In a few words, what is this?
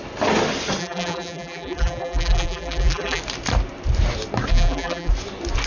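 card pack wrapper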